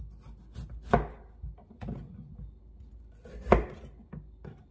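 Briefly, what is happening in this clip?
Kitchen knife cutting peeled potatoes into large cubes on a wooden cutting board.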